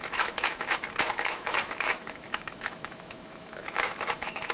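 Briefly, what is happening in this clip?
3x3 Rubik's cube being turned fast in a speedsolve: rapid bursts of plastic clicking and clacking from the turning layers, broken by brief pauses.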